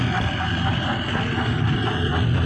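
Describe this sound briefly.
Battery-powered Thomas Trackmaster toy engine running on plastic track: its motor and gears whirring with a rapid, even clatter of wheels over the track.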